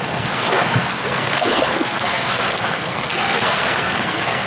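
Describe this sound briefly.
Water lapping and trickling at a pond's edge: a steady, soft wash with a few faint clicks.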